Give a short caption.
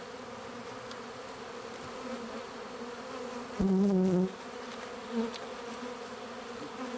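A honey bee swarm buzzing steadily, with single bees droning loudly past close by now and then, their pitch bending as they pass.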